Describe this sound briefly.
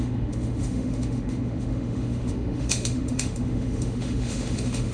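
Steady low hum with scattered sharp clicks and snips as artificial rose stems are handled. The snips sound like scissors, and the clicks come in small clusters, a few of them louder.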